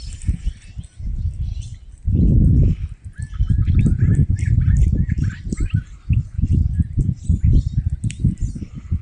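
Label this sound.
wind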